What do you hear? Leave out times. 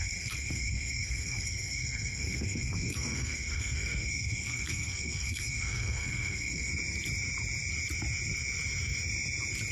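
Night insect chorus: a steady, unbroken high-pitched buzz at several pitches over a low rumble, with a few sharp clicks scattered through it.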